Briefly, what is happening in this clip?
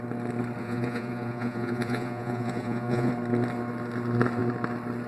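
Damaged, burning high-voltage electrical equipment humming loudly and steadily.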